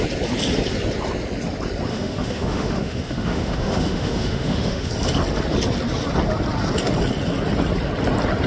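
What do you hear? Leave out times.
Wind buffeting the microphone over the steady rumble of a boat and the water around it.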